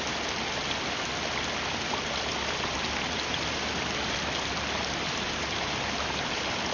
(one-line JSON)
{"title": "Black Apple Creek, Bentonville, Arkansas, USA - Black Apple Creek", "date": "2022-04-23 14:11:00", "description": "Recording of Black Apple Creek and two mountain bikes crossing creek where trail passes through it.", "latitude": "36.39", "longitude": "-94.21", "altitude": "386", "timezone": "America/Chicago"}